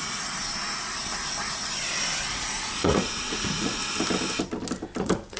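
A small handheld butane torch hissing steadily as it is passed over wet acrylic pour paint to bring up silicone cells; it cuts off about four and a half seconds in. A single sharp knock near the middle, and light handling knocks at the end.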